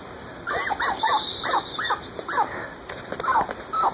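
Fennec fox giving a string of short, high whimpering calls, about seven in quick succession, then two more near the end.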